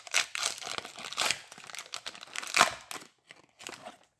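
Foil wrapper of a trading card pack crinkling and tearing as it is pulled open, in irregular crackles, the loudest a little under three seconds in, then thinning to a few faint rustles as the cards come out.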